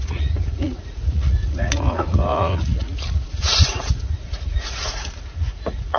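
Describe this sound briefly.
Whole fish grilling in a wire grill basket over a charcoal fire.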